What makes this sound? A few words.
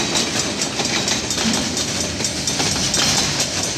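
crossing bell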